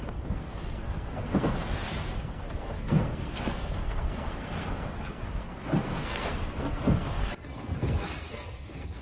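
Wind buffeting the microphone and water rushing and splashing along the hull of a 14 ft Welsford Navigator sailing dinghy under way under mainsail, with a surge every second or two. The sound changes abruptly, becoming quieter and duller, about three-quarters of the way through.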